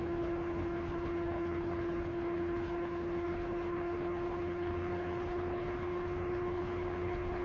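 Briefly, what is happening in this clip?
Suzuki GSX-R1000 inline-four engine running at steady revs while the bike cruises. The engine note holds an almost constant pitch throughout, over a low rumble of wind and road noise.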